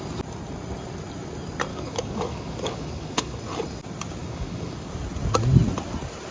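Small clicks and light metallic knocks of moka pot parts and coffee gear being handled and set down, with one louder knock near the end, over a steady low background noise.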